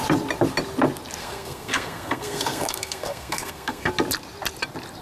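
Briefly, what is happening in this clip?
People eating braised chicken drumsticks: chewing and slurping, with scattered clicks of chopsticks and tongs on porcelain bowls.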